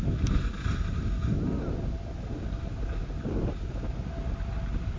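Wind buffeting the microphone of a camera carried downhill on skis, a steady low rumble with gusty swells, mixed with the scrape of edges on packed snow.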